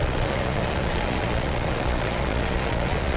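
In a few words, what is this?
freight train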